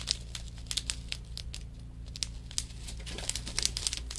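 Small clear plastic zip bags of diamond-painting drills crinkling as they are handled, a run of irregular small crackles over a low steady hum.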